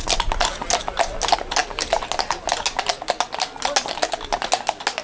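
Hooves of several walking horses clip-clopping on brick paving, a dense run of overlapping sharp clicks that grows fainter toward the end as the horses move off.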